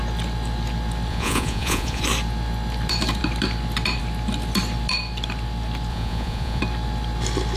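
Metal forks and spoons clinking and scraping against ceramic bowls as two people eat ramen, with a few brief noodle slurps. The clicks come irregularly, several a second at times.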